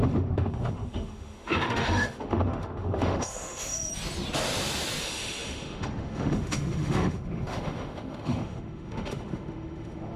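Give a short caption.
Rear-loader garbage truck at work.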